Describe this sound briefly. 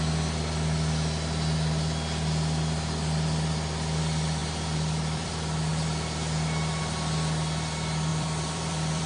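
TimberKing 2000 band sawmill running steadily, its blade cutting through a red elm log with a high hiss over the engine's steady drone.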